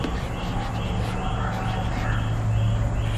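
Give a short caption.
Marker writing on a whiteboard over a steady low hum.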